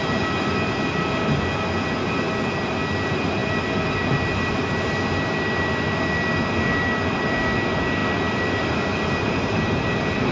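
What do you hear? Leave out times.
Steady jet engine noise across the airfield.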